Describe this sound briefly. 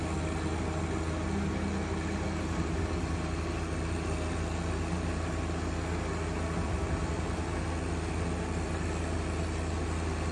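John Deere 1025R subcompact tractor's three-cylinder diesel running steadily, driving a 47-inch front-mount snowblower as it throws snow.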